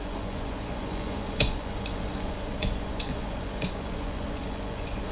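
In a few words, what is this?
scissors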